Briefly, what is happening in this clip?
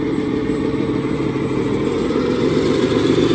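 Small RC Volvo articulated dump truck, loaded with gravel, driving past with a steady engine-like rumble and hum, growing louder as it comes by.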